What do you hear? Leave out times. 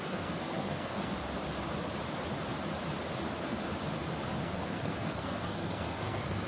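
Steady rushing of a white-water cascade pouring down a rocky streambed into a plunge pool.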